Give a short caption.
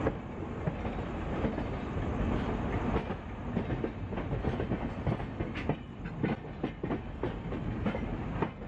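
Shatabdi Express LHB coaches running on the track, a steady rumble of wheels on rail.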